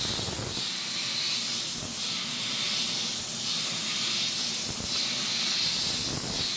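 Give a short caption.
CNC machining centre broaching an internal star profile into an aluminium part with a locked-spindle slotting tool.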